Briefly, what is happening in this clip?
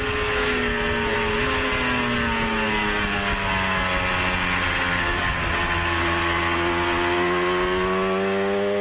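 Single-seater race car's engine heard from the cockpit at speed.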